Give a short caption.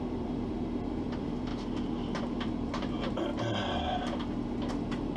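A small electric motor hums steadily.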